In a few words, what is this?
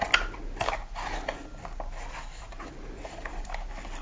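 scissors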